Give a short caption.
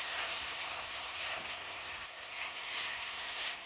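Two whole chickens sizzling as they brown in oil in an enamelled cast-iron pot, with a silicone spatula now and then knocking and scraping as they are turned.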